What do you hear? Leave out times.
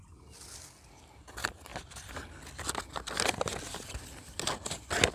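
A brown paper food wrapper being unfolded by hand, crinkling and rustling in short irregular crackles.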